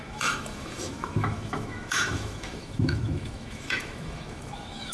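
Cutlery clinking against plates and dishes at a table: a few sharp, separate clinks a second or two apart, with soft low thuds between them.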